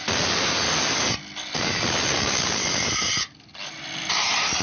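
Angle grinder with a flap disc grinding down the weld bead on a steel hinge, in sustained passes. The sound drops out briefly about one and a half seconds in, and again for most of a second around three and a half seconds in.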